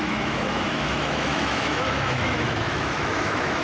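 Street traffic: a motor vehicle passing, its low rumble swelling from about a second in and easing off near the end.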